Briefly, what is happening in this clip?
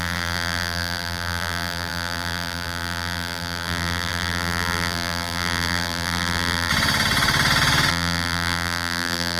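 Small engine of a three-wheeler auto-rickshaw (tuk-tuk) running at low speed, its steady low chug growing gradually louder as it draws up and passes close by.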